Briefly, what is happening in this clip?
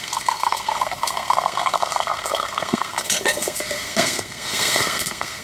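Tea being poured from a small titanium teapot into a cup: a trickling pour with a gliding pitch.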